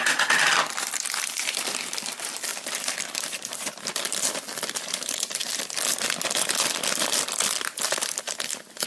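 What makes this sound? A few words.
plastic bag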